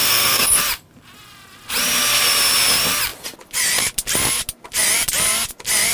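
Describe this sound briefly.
Cordless drill boring holes through a paper template into wood.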